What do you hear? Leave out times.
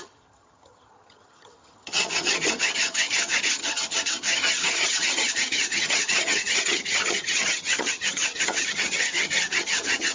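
Hand-sharpening the metal blade of a garden hoe.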